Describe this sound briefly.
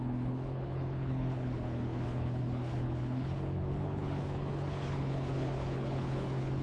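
Sea-Doo Fish Pro Trophy jet ski pulling away and running at speed.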